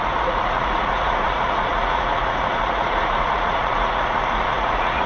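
A vehicle engine idling steadily, with a constant low hum underneath.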